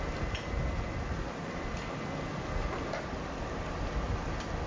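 Gas wok burner running with a steady rushing noise under a large wok of thick gravy being stirred with a ladle. A sharp click of the ladle against the pan about half a second in and again near the end.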